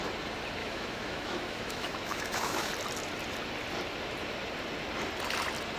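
Water lapping gently at a pebble shore, with two brief splashy swishes about two and five seconds in.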